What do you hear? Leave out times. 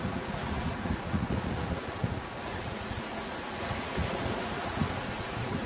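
Wind buffeting the microphone over steady outdoor noise.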